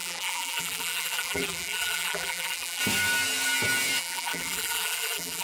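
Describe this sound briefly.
Handheld cordless power tool running at a steady speed, cutting and rasping into the wooden door frame.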